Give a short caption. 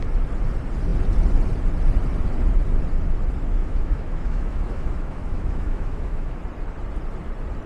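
Outdoor ambient noise: a loud, steady low rumble with no distinct tones, strongest in the bass and wavering in level.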